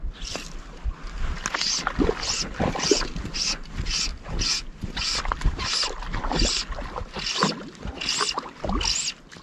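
Fly line being stripped in by hand, a rhythmic swish with each pull, about two a second.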